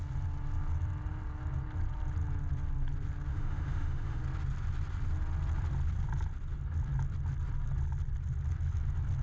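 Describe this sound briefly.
Car engine revving up and down while the car slides on snow-covered ice. The camera is mounted outside on the car, so heavy wind rumble on the microphone runs under it throughout.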